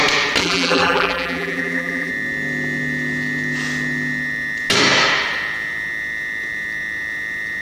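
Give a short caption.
Amplified sound of a compost-bucket sound sculpture.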